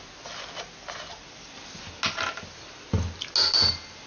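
A metal spoon clinking twice against a glass bowl near the end, each strike ringing briefly. Before it come softer handling noises as a plastic oil bottle is uncapped.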